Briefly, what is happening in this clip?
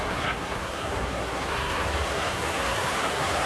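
Heavy rain falling steadily on a tent's tarp and the grass around it in a storm.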